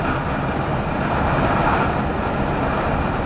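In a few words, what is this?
truck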